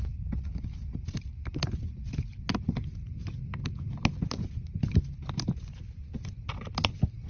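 A hand ratchet clicking, with its socket and the bolts knocking against the metal, as the gearbox case bolts are run in and snugged down: a quick, irregular series of sharp clicks.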